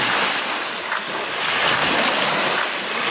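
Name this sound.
waves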